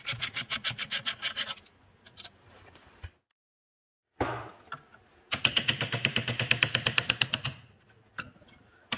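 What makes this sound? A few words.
ratchet wrench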